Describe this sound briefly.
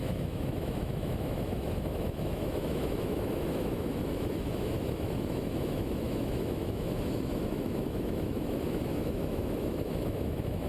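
Yamaha FZ1 motorcycle at cruising speed: a steady, loud, low rush of wind over the microphone, with the engine running underneath.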